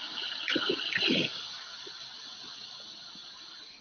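A few soft clicks and rustles from trading cards being handled, about a second in, then faint room hiss.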